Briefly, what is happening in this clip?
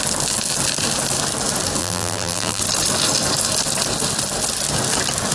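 Egg omelette sizzling in hot oil on an iron tawa: a steady frying hiss full of small crackles.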